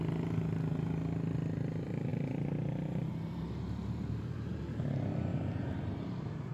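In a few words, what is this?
engine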